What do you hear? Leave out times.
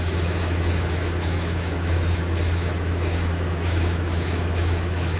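Rust-Oleum Peel Coat aerosol spray can hissing as it lays a wet coat onto a plastic ATV tank cover. The spray runs almost continuously, with many brief breaks between passes.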